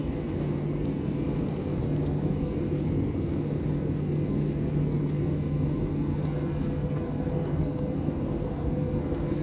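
Boeing 737-800's CFM56-7B engines heard from inside the cabin while the aircraft taxis: a steady, loud low hum with a few faint steady tones above it. Scattered light clicks and rattles sit over the hum.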